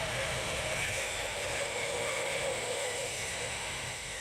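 Handheld angle grinder running steadily with its disc biting into a pickup truck's steel frame rail: a continuous high whine and rasping hiss of metal being cut, throwing sparks.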